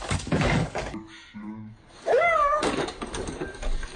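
Knocks, thuds and rustling of things being bumped and handled while the camera is jostled close to the microphone, with a short high-pitched yelp about two seconds in.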